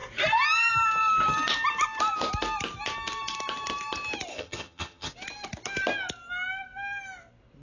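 An excited, very high-pitched scream held for about four seconds over rapid hand clapping, then a second shorter, wavering squeal near the end.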